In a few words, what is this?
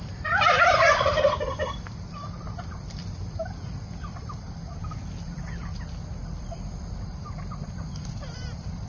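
goat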